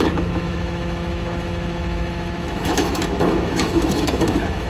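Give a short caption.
Rear-loader garbage truck's engine idling with a steady hum while plastic children's toys are thrown into its rear hopper.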